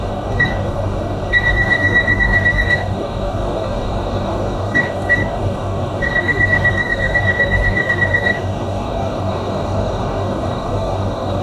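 Hot-air rework station beeping as its temperature setting is stepped up with its buttons. It gives a single beep, then a fast run of about seven beeps a second while a button is held, two more single beeps, and another, longer run. The hot-air handpiece's blower hisses steadily underneath.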